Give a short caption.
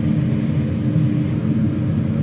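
Motorized target carrier at an indoor range running steadily as it draws the paper target up to the shooting stall: a low, even rumble with a faint constant hum.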